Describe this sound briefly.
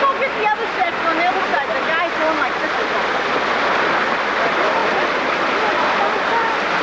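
Water from a large stone fountain's jets splashing steadily into its basin.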